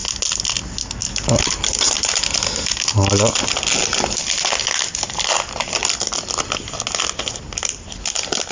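Foil wrapper of a Pokémon card booster pack being torn open and crinkled by hand, a continuous run of small crackles and rustles.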